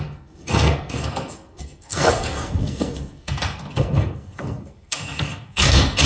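Cordless impact driver run in about five short bursts on a bent screw of an electric motor's housing, its socket not seating well on the bent head. The last burst, about five and a half seconds in, is the loudest.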